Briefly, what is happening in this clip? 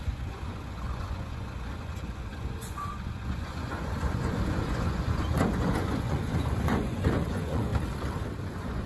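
Diesel engines of a JCB 3DX backhoe loader and an Ashok Leyland lorry running as the lorry pulls up and manoeuvres into place beside the backhoe.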